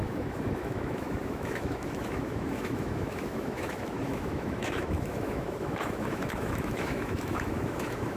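Wind buffeting a handheld camera's microphone: a steady low rumble, with a few scattered sharp clicks in the second half.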